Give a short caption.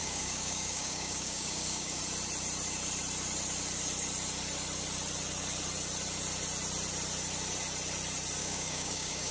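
The gas engine of an SMG portable bandsaw mill runs steadily under load while the band blade saws lengthwise through a black spruce cant.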